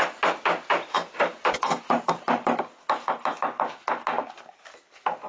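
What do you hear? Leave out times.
A wooden pestle pounding seasonings in a wooden mortar.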